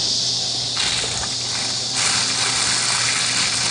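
Thin plastic bag rustling and crinkling as it is handled, getting busier about two seconds in, over a steady low hum.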